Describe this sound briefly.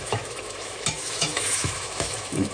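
A metal spoon stirs sizzling vegetables in a stainless steel pot, with frequent scrapes and clinks of the spoon against the pot over a steady frying sizzle.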